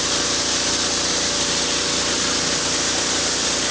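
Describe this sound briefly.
High-pressure water spraying from a pressure washer's water broom onto a concrete slab, a loud steady hiss without a break. The pressure washer hums steadily underneath.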